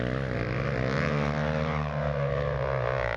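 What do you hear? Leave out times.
ATV and dirt-bike engines revving hard, the pitch rising and falling over and over as they climb a steep dirt hill under load.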